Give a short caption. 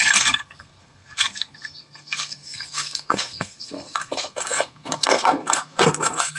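Small metal parts clicking and clinking against an alternator housing as it is put back together by hand: screws and washers are picked up and set down and the through-bolts are threaded in loosely. The knocks come at irregular intervals, with a few louder clanks along the way.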